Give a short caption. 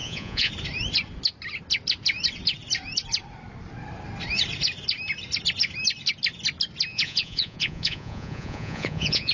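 Prenjak, a small songbird, singing.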